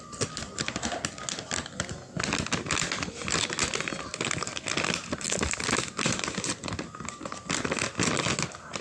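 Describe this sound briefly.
Plastic tortilla-chip bag crinkling and rustling as hands squeeze and tear it open, in bursts.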